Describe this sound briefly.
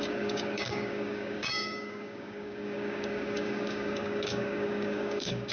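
Stick welding arc crackling and sputtering over a steady hum, catching in short runs; the arc is hard to strike and keep going.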